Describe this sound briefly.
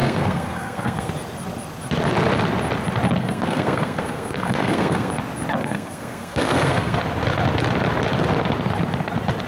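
Fireworks display: aerial shells bursting in quick succession, the bangs running into one another with echoes.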